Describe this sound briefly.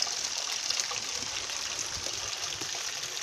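Steady rain falling, an even hiss dotted with the patter of many separate drops.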